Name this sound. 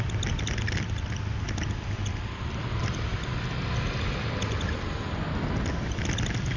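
motorbike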